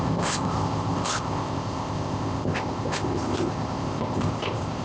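Felt-tip marker writing on paper: several short strokes in the first second and a half, then fainter scattered ticks.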